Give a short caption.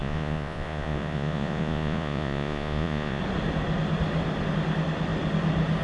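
JR Hokkaido KiHa 183 series (0-subseries, slant-nose) diesel multiple unit pulling away and passing close by: a steady diesel engine drone that grows louder.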